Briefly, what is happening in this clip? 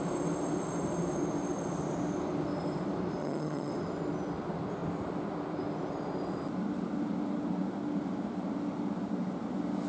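JR West 227 series electric trains: one pulling away.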